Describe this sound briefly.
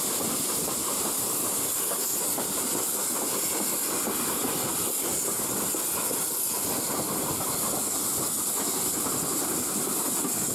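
Steam-hauled passenger train heard from a coach window: the coaches' wheels running steadily on the rails, with the hiss of steam from the GWR locomotives at the head of the train.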